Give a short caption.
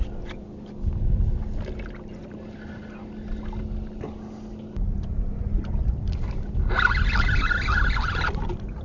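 Wind rumbling on the microphone and water lapping at the hull of a drifting fishing boat.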